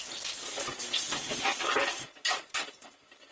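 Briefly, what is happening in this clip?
Dishes and utensils clinking and clattering as they are handled at a kitchen sink, in broken stretches with abrupt gaps between them.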